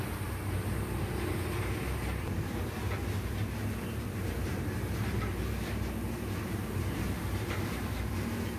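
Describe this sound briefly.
Tea factory machinery, a blending or packing machine, running steadily with a low hum.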